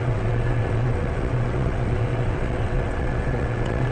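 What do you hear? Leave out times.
Steady low electrical hum with an even hiss, the background noise of a desktop microphone recording.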